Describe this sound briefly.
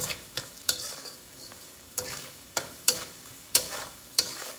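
Metal spatula scraping and knocking against a steel wok while stirring spice powders into onions frying in oil, over a light sizzle.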